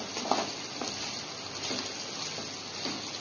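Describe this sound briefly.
Goat mutton pieces with ginger-garlic paste sizzling in hot oil in a non-stick pan, a steady hiss, with a few soft scrapes of a wooden spatula stirring them. It is the stage of frying the ginger-garlic paste until its raw smell is gone.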